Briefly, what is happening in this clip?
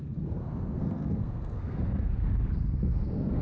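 Wind buffeting a camera's microphone as a skier glides down through deep fresh powder, with the skis swishing through the snow.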